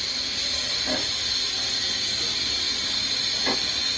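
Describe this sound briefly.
American Custom Lifts M1 single-post car lift lowering: hydraulic fluid hissing steadily through the lowering valve as the runways come down, with a few faint knocks.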